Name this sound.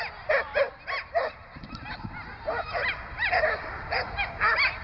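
dog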